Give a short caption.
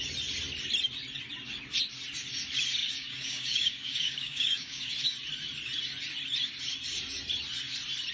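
Crested budgerigar warbling: a continuous, fast chatter of chirps, clicks and squeaks without a break.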